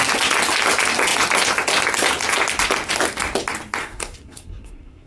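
Applause from a small audience of children clapping. It is dense at first, then thins to a few scattered claps and dies away about three and a half seconds in.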